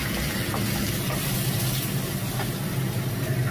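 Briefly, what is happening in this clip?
Food frying in a wok, with sizzling oil and a wooden spatula stirring chunks of luffa, over a steady low hum.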